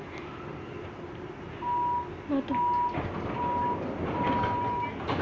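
Door-closing warning on an Athens Line 1 train standing at a station: four beeps at one steady pitch, the last one longest, then the sliding doors closing with a loud clattering bang near the end over the train's steady hum.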